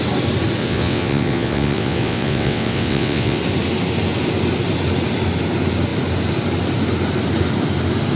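Steady low mechanical rumble of running farm machinery, unchanging throughout with no distinct knocks or revs.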